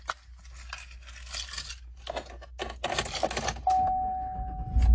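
Keys jangling and clicking in the ignition of a 2017 GMC Sierra pickup, with a steady high tone from about three and a half seconds in. Near the end, the truck's engine cranks and starts with a loud low surge.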